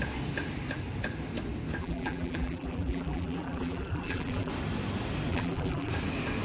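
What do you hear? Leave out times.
Steady low rumble of street traffic.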